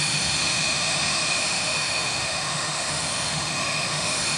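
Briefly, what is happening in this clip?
Airbus A321 jet engines at taxi power as the airliner rolls past.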